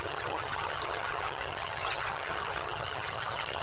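Swollen, muddy river flowing: a steady, even rush of moving water.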